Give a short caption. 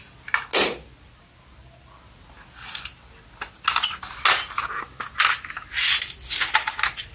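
Handling noises of small items over a bowl of slime: irregular rustling bursts and short clicks.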